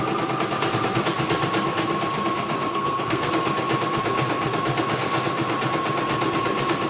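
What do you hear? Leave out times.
CNY E900 computerized embroidery machine stitching a design in its hoop: a rapid, steady needle clatter over a motor whine that rises briefly in pitch several times.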